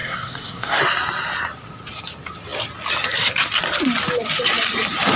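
A monitor lizard being handled on concrete: a short breathy hiss about a second in, then a run of light scrapes and clicks from its claws and the handling.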